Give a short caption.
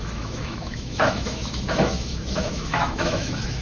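Two plastic salad spoons tossing dressed penne with tuna in a bowl: soft wet squishing of the pasta, broken by irregular clicks and taps of the spoons against the bowl.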